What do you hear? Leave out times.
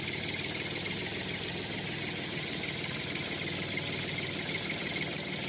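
Tractor engine idling steadily with an even, rapid knock.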